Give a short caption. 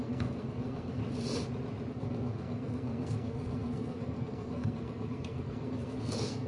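A steady low hum.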